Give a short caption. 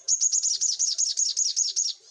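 Caged male olive-backed sunbird singing.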